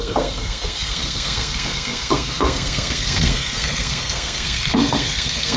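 Kitchen tap running into a stainless-steel sink as a steady hiss, with a few short knocks of containers being handled.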